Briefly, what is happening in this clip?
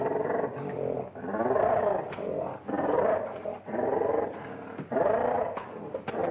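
A film gorilla roaring and growling over and over in short loud bursts during a fight.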